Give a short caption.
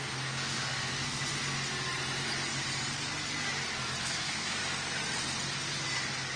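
Small garden tractor engine running steadily, a low hum under a broad hiss.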